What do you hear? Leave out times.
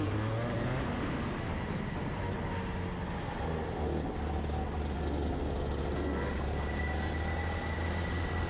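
Kart engine running under throttle on a dirt track, heard from the driver's helmet.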